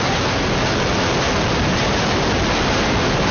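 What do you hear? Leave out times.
Dozens of video soundtracks layered on top of each other, merging into a dense, even rushing noise with no single sound standing out. It grows steadily louder.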